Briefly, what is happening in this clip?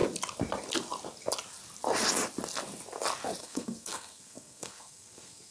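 Close-miked eating by hand: wet chewing of mouthfuls of rice mixed with sag (cooked greens), full of sharp mouth clicks.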